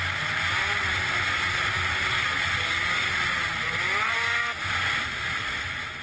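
Arctic Cat ZR 900 two-stroke snowmobile engine running at high revs as the sled skims over open water, with the hiss of water spray. Its pitch climbs about four seconds in, then the engine backs off and the sound drops away toward the end.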